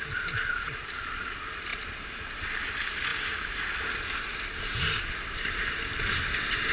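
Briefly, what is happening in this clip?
A kayak running white-water rapids, heard from a helmet camera.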